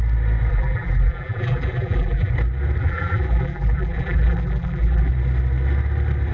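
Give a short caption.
The engine of a CF Moto ZFORCE 800EX side-by-side running steadily under way on a dirt trail, with a heavy, even low rumble.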